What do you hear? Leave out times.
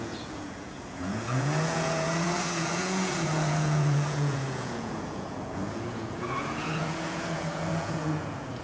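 Classic car engines revving up and dropping back again and again as they accelerate, brake and turn through a cone course. First comes a Volkswagen Beetle's air-cooled flat-four.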